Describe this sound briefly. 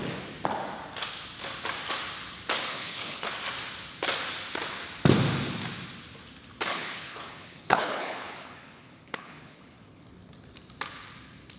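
Rifle drill with marching feet in an echoing hall.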